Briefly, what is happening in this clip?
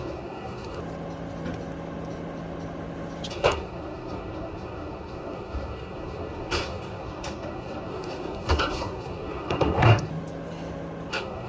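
A few sharp knocks and taps as a smartphone and its removed case are handled and set down on a wooden bench.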